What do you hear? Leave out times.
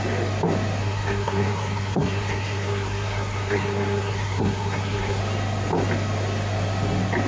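Electric dough-sheeting roller machine humming steadily as dough pieces are fed through it.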